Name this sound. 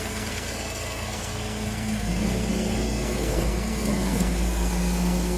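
tow truck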